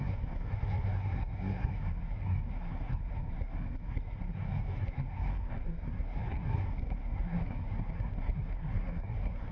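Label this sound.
car engine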